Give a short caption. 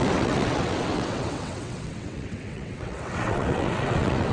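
Atlantic Ocean surf: waves breaking and washing up the beach.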